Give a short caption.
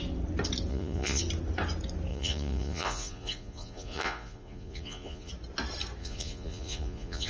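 Close-up mouth sounds of people chewing food: wet smacks and sharp clicks scattered irregularly.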